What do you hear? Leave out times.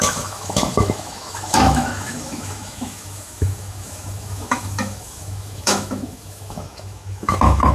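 Hot frying oil sizzling in a kadhai while fried gujiyas are scooped out with a wire-mesh skimmer that clinks and taps against the pan several times.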